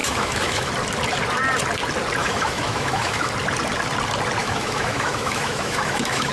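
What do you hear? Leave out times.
Shallow stream water trickling over rocks.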